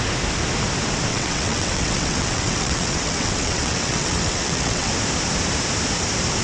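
Steady rushing noise, strongest and flickering in the low end, that cuts off suddenly near the end to a much quieter background.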